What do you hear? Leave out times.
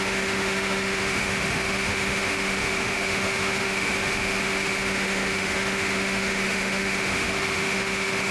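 Powered parachute's engine and propeller running steadily at cruise power in flight, a constant loud drone with an even hum and a high whine that do not change.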